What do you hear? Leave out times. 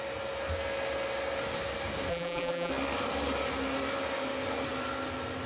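Dyson DC25 Animal upright vacuum cleaner running steadily, its motor holding one steady whine. A few sharp knocks break in as the machine is bumped and moved across a wood floor.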